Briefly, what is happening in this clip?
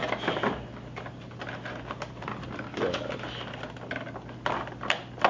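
Clear plastic toy packaging crackling and clicking as hands work an action figure free of it, in quick irregular clicks.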